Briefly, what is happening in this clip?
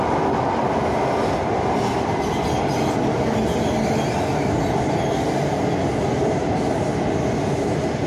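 Metro train running at speed, heard from inside the car: a steady rumble of wheels on rails and running gear.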